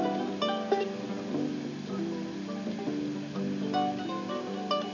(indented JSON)
{
  "title": "Le Plateau-Mont-Royal, Montreal, QC, Canada - Improvisation from a stranger who play a modified electracoustic kora in the park Lafontaine",
  "date": "2016-09-05 03:14:00",
  "description": "Improvisation from a stranger who play a modified electracoustic kora in the park Lafontaine\nREC: DPA 4060, AB",
  "latitude": "45.53",
  "longitude": "-73.57",
  "altitude": "41",
  "timezone": "America/Toronto"
}